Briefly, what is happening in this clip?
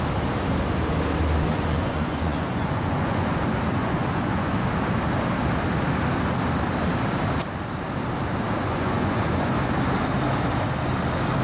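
Steady traffic and street noise.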